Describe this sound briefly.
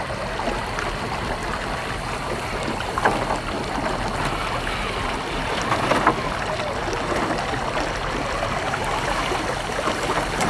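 Water running in a shallow rocky stream as a 1/10-scale electric RC crawler drives through it, with a few sharp splashes. The motor gives a faint whine that wavers up and down.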